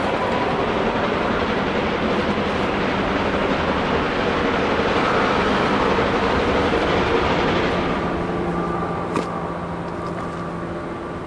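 South African Railways class 15F steam locomotive No. 2985, a two-cylinder 4-8-2, working hard up the grade with its stack talk as a loud, continuous roar. From about two-thirds of the way through the sound softens and fades.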